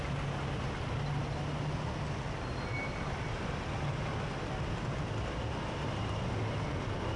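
Steady rumble of dense, slow-moving city road traffic: cars, taxis, buses and motorbikes running in a jam on a multi-lane road.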